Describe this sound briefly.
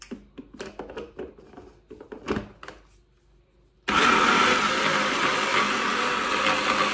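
Stick blender with a mini chopper bowl chopping parsley into pesto: after a few handling clicks.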